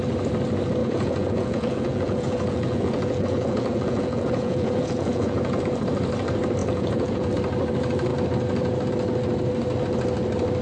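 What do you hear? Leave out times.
Motor-driven metal meat grinder running steadily as it grinds tomato pieces into pulp. It makes a constant mechanical hum with one unchanging whining tone.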